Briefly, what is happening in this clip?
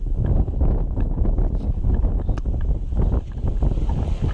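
Gusty wind rumbling on the camera microphone, with scattered clicks and rustles throughout.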